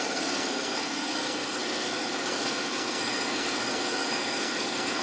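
Diesel truck engine running steadily at high revs with the throttle floored, during a vacuum and pressure test of its low-pressure fuel supply. It comes up to speed just before and holds an even, loud drone.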